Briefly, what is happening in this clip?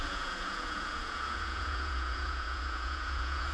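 Two-stroke mini moto engine heard onboard, revving up with rising pitch.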